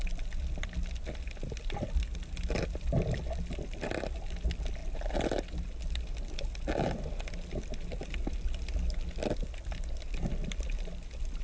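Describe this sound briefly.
Underwater reef sound picked up by a submerged camera: a steady low rumble with irregular sharp clicks and crackles scattered through it.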